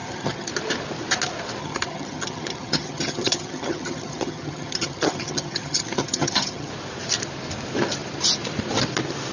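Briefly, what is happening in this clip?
Scattered small clicks and taps of parts being handled and fitted on an acrylic robot chassis.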